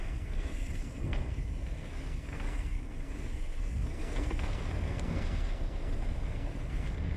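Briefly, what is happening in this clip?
Wind buffeting the microphone during a fast mountain-bike descent on a dirt and gravel track, over the rolling crunch of tyres on gravel and scattered clicks and rattles from the YT Industries Capra AL Comp bike.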